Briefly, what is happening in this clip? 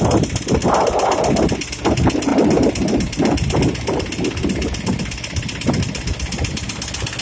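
Captain 250 DI mini tractor's 23 hp Simpson diesel engine running steadily with a diesel knock while driving a centrifugal pump.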